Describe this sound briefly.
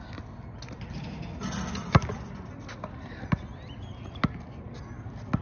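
A basketball bouncing on a concrete court.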